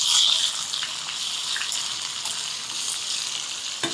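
Chopped onions sizzling in hot tempering oil in a small steel kadai. The sizzle is loudest at the start, then settles to a steady hiss. About four seconds in, a metal ladle clicks once against the pan as the onions are stirred.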